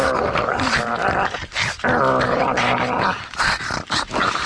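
Pug play-growling while tugging on a stick: two long growls of about a second each, the second starting about two seconds in, with short clicks and rustles between them.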